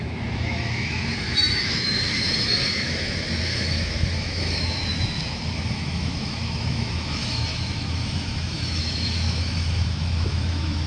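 Steady high-pitched rushing hiss with a low hum underneath, growing louder about one and a half seconds in and then holding fairly even.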